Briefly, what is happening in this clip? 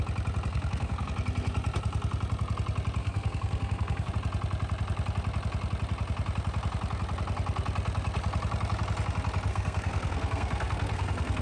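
Single-cylinder diesel engine of a two-wheel power tiller running steadily under load. The machine is bogged in knee-deep soft mud with its wheels spinning.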